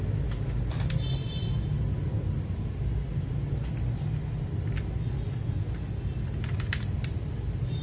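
A few scattered sharp plastic clicks from handling a mechanical keyboard and its keycaps, including a quick cluster of clicks past the halfway point, over a steady low rumble.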